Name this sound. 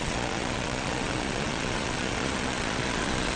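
SUV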